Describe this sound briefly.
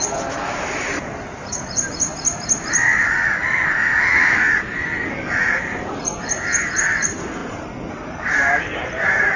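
Crows cawing faintly in short series of calls.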